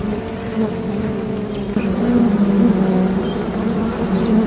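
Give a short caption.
Many honeybees buzzing together.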